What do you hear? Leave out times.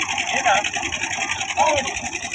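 Fiat tractor's diesel engine running with a fast, even clatter, stuck in deep mud.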